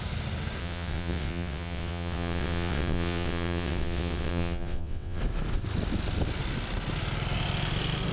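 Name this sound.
motor scooter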